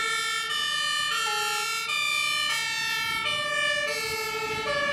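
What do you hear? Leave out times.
Road traffic passing.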